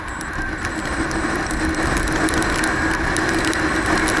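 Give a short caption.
Motorcycle riding in the rain.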